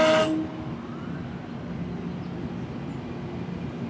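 Horn of a General Electric Arrow III electric multiple-unit car ending a long blast and cutting off about half a second in. The low, steady rumble and hum of the train pulling away follows.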